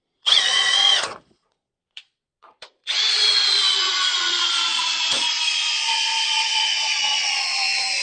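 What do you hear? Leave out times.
Hercules cordless hammer drill driving a 1/2 x 6 inch lag screw into a wooden post through a socket adapter.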